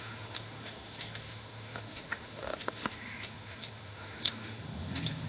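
Spoon and fork clicking against ceramic plates as someone eats, in scattered sharp taps. Faint bird chirps repeat in the background.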